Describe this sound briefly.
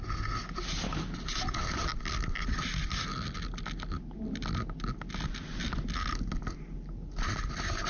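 Feather-boa wand toy scraping and rustling over carpet close to the microphone.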